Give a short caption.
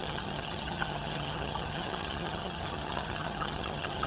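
Floured, thinly sliced chicken breasts frying in hot vegetable oil in a skillet: a steady sizzle with scattered small pops.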